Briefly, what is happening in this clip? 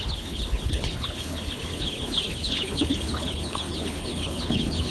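A group of ducklings peeping almost continuously: many quick, high, overlapping peeps, faint overall. A faint high steady tone comes and goes behind them.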